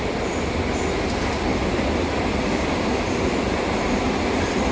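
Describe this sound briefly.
Moscow metro train heard from inside the carriage.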